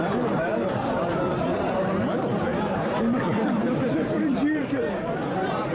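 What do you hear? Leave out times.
Several people talking over one another in continuous chatter, with no single clear voice.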